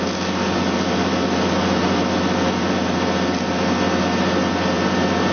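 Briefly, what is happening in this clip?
Microwave-oven-transformer high-voltage rig buzzing steadily with a mains hum as current arcs and burns into a circuit board on damp ground, with a few sharp crackles.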